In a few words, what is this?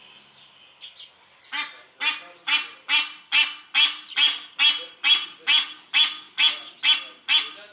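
goose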